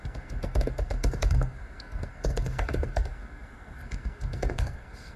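Typing on a computer keyboard: three short bursts of quick keystrokes with pauses between, as a terminal command is entered.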